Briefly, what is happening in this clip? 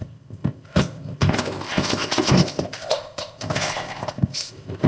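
Small plastic toy wheelie bins, held in metal tongs, knocking and clattering against a plastic tub as they are tipped, with paper scraps rustling at times. The knocks come irregularly.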